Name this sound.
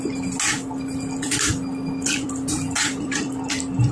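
spatula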